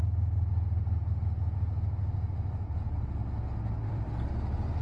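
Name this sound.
tank engine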